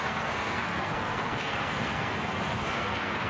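Steady background din of an ice hockey arena during play: an even rushing noise with no single sound standing out.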